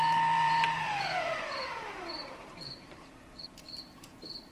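Mini lathe's motor and drive running with a steady whine, then switched off about a second in and spinning down, the whine falling in pitch over about two seconds until the chuck stops.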